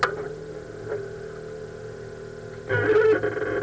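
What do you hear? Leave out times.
Onboard sound of a Volkswagen rally car.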